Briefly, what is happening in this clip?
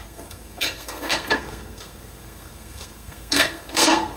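Hydraulic bottle jack in a shop press being pumped by hand.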